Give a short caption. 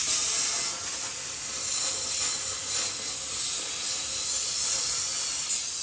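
Plasma cutter cutting a window through a steel truck frame rail.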